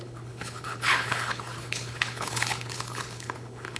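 A page of a hardcover picture book being turned by hand: soft paper rustling with a few small clicks for a couple of seconds, starting about a second in.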